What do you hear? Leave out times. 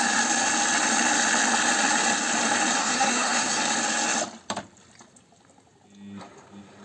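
Samsung WF0800NCE front-loading washing machine with water rushing through it during its drum-cleaning cycle.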